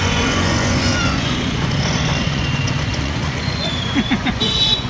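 Street traffic: motor vehicle engines running, under a steady low rumble, with a few clicks and a short high-pitched tone near the end.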